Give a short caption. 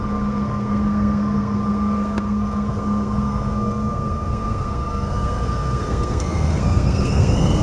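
Bombardier CRJ-900's rear-mounted GE CF34 turbofans heard from inside the cabin, first running at low power with a steady hum and whine.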